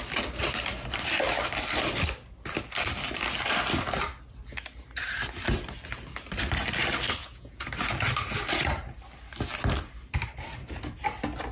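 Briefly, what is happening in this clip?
Cardboard trading-card box being emptied and its wrapped packs handled: irregular tearing, crinkling and rustling, with a few sharp clicks.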